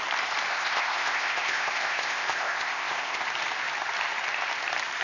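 Audience applauding at the end of a conference talk: steady, sustained clapping from many hands, tailing off just after the end.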